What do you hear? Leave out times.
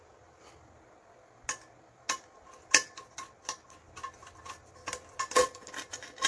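Hand screwdriver clicking and scraping against the screw of a pot's loop handle as it is driven in, with light metal knocks that ring faintly off the pot.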